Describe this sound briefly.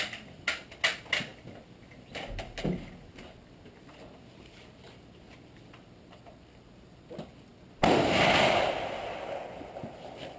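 Rifle shots fired one at a time under a wooden-roofed firing line, each a sharp crack with a long echoing decay.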